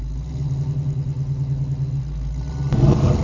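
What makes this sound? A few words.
car engine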